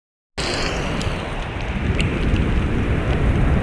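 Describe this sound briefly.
Strong wind buffeting the microphone in a thunderstorm downpour.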